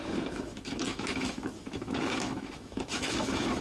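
Clear resealable press-lock plastic bag rustling and crinkling as it is handled and items are slipped into it, in a few short, faint crinkles about a second apart.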